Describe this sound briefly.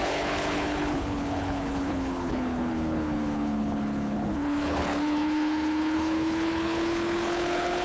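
Spec Corvette's V8 racing engine heard from inside the car at full throttle. Its pitch climbs through each gear and drops sharply at the upshifts, several times over, with a few short dips and blips under braking for corners.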